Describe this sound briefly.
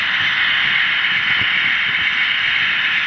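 OO-gauge model train running steadily, a continuous whirring rattle of its motor, gears and wheels on the track, heard from on board the moving train.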